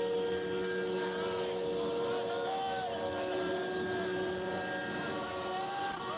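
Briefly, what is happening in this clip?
Several truck air horns blaring at once in long, overlapping steady notes of different pitches, some cutting in and out, with crowd voices underneath.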